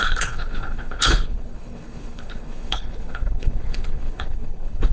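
Clicks, knocks and a short creak of metal parts being handled as a knife is worked loose from the over-tightened blade clamp of a KME guided sharpener, with a strong sharp click a little over a second in.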